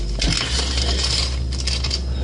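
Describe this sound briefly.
A spatula scraping and lifting baked fries off a foil-lined baking sheet: the aluminium foil crinkles and rasps in irregular scrapes, with a few light clicks of the utensil against the pan.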